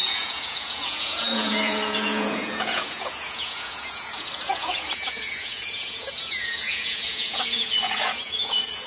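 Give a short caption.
Morning farmyard ambience.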